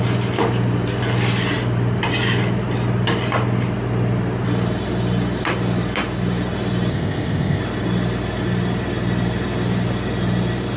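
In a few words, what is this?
spatula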